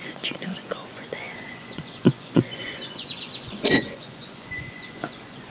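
Soft wet clicking and licking of a chipmunk eating ice cream inside a ceramic mug, with a few sharper ticks. About three and a half seconds in comes one loud, ringing clink as the metal spoon in the mug knocks against the ceramic.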